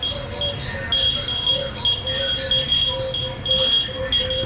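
Radex radiation dosimeter beeping on its detector counts: short, high beeps in quick, irregular succession, several a second, some running together. The count rate reflects a dose rate of about 0.76 microsieverts per hour, about eight times natural background.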